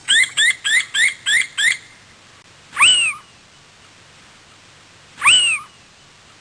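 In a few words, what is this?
little owl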